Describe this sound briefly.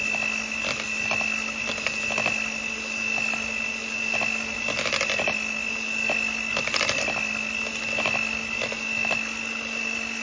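Electric kitchen mixer running at a steady speed with a steady whine, its beater churning thick cake batter in a bowl, with light ticks throughout.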